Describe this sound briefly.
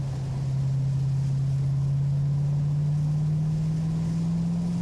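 C4 Corvette's V8 engine heard from inside the cabin under hard acceleration.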